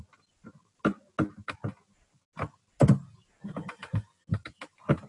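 Computer keyboard keys and mouse buttons clicking: about twenty short, irregular taps, the loudest about three seconds in.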